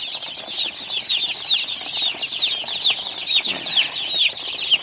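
A brood of day-old broiler chicks peeping nonstop, a chorus of many overlapping high cheeps that each slide downward in pitch.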